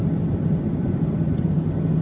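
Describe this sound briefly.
Boeing 737-300's CFM56-3 jet engines running at a steady idle, heard inside the cabin: an even low rumble with a faint, steady high whine.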